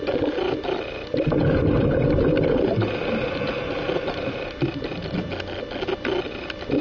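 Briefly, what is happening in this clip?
A scuba diver breathing through a regulator underwater.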